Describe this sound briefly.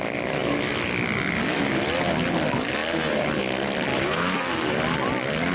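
Several motocross bikes racing, their engines revving up and down so the pitch rises and falls again and again, with more than one engine heard at once.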